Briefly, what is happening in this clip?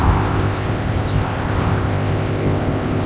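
Steady city street ambience: a low traffic rumble under an even hiss, with no distinct events.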